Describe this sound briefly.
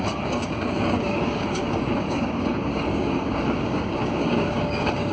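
JCB JS200 crawler excavator travelling on its tracks, heard from inside the cab: the diesel engine running steadily under the clatter of the tracks, with a faint steady whine.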